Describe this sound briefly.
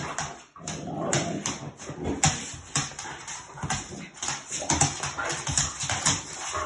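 A large dog making vocal play noises while being wrestled with, over many quick, irregular clicks and scuffs of its claws and paws scrabbling on a laminate floor.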